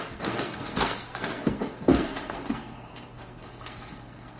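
Tools and parts being handled on a workbench: a run of short knocks and clatters, the loudest about two seconds in, then only a steady low hum.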